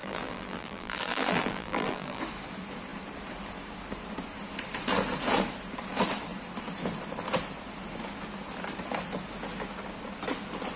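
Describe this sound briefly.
A foil-lined polyester thermal delivery bag being handled: the fabric and foil lining rustle and crinkle, with scattered knocks as stiff PP boards are fitted inside.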